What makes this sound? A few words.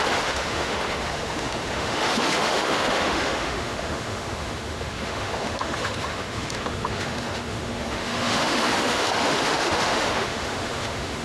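ocean waves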